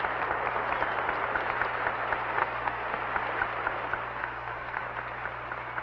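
A large outdoor crowd applauding, many hands clapping at once, the applause slowly dying down toward the end.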